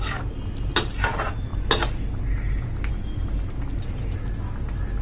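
Metal spoon clinking and scraping against a nonstick kadai while stirring a thick paneer gravy, with a few sharp knocks in the first two seconds.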